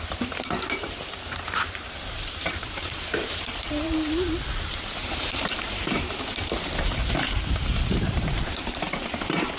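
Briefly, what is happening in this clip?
Mountain bike riding fast down a dirt trail: wind rumbling on the microphone and tyres rolling over the ground, with scattered sharp knocks and rattles as the bike hits bumps.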